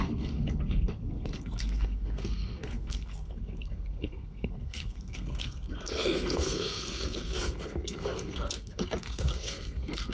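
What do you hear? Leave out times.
Close mouth sounds of people eating chicken curry and rice by hand.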